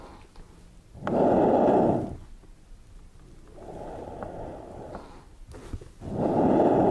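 Air rushing through the bellows of a small button accordion as they are pushed and pulled, with no notes sounding. The whooshes come in turns: two louder ones of about a second, about half a second in and near the end, between quieter, longer ones.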